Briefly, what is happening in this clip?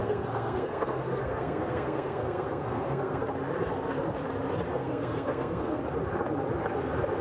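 Racing jet skis' engines running together at speed, a steady, loud mix of engine noise with a wavering pitch.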